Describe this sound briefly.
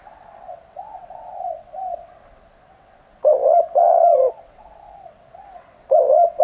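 Spotted dove cooing.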